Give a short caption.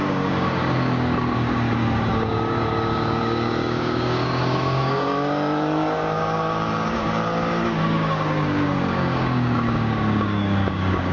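Triumph Tiger 800's three-cylinder engine, recorded on the bike at track speed. The revs rise and fall over and over as the rider accelerates out of corners and rolls off or brakes into them.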